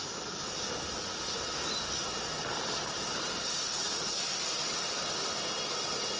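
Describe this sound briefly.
Steam hissing from the 1925 Commonwealth Railways NM class steam locomotive NM25, growing steadily louder.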